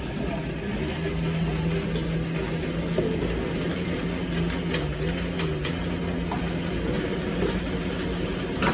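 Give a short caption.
Countertop blender motor running steadily while a thick nut-and-banana shake is stirred in its jug with a long spoon.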